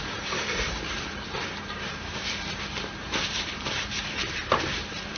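Paper napkin rustling as hands are wiped, with a short tap on the table about four and a half seconds in.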